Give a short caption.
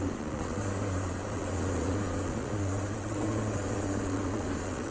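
A 125B excavator's diesel engine running steadily as its bucket digs sandy gravel from a deep pit.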